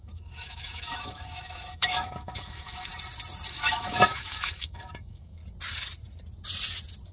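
Hose water splashing onto a cast iron camp oven lid in several short bursts, with a sharp clink about one and a half seconds in and lighter metallic knocks as the lid is handled on a steel mesh table.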